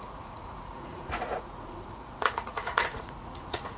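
A few small, sharp plastic-and-metal clicks and light rattles as a battery is fitted into a Sony Walkman WM-EX610 cassette player, the sharpest click just before the end.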